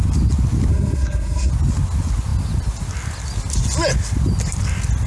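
Steady, loud low rumble of wind buffeting the microphone outdoors, with a man's short call about three and a half seconds in.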